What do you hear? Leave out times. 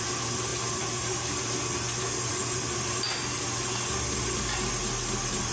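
KitchenAid Artisan stand mixer running steadily, its paddle beating creamed butter and sugar as egg is added: an even motor whir with a low hum.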